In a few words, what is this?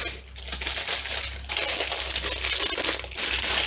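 plastic bag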